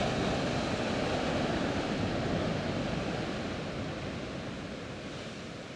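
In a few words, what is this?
ocean waves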